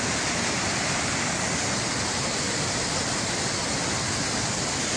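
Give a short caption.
Steady rushing of a creek's waterfall and white-water cascade.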